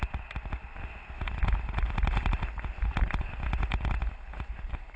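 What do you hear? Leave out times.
Mountain bike riding over a gravel forest track.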